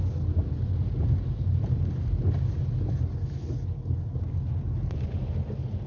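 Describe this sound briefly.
Low rumble of a Dacia Duster driving in heavy rain, heard from inside the cabin, with scattered clicks.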